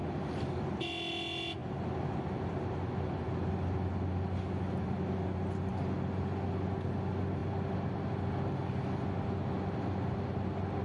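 Vehicle engine and road noise heard from inside the cabin while driving at speed, a steady hum that grows a little stronger about three and a half seconds in. A vehicle horn sounds once, briefly, about a second in.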